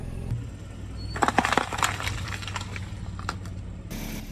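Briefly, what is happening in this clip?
A car tyre rolling slowly over objects and crushing them, one after another.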